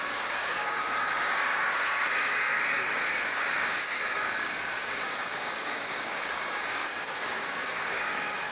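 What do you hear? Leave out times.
Helicopter turbine engine running steadily with a continuous high whine.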